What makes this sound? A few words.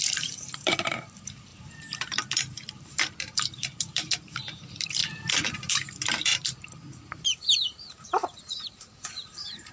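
water pouring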